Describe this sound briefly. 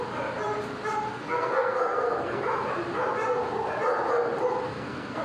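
A dog whining and yipping in a continuous string of short, high, wavering calls.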